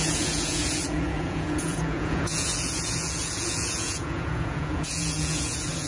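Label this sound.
spray gun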